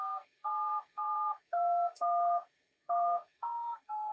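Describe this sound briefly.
Touch-tone (DTMF) phone keypad tones dialing a phone number.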